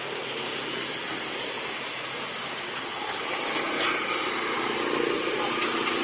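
Steady outdoor background noise with a brief click about three and a half seconds in.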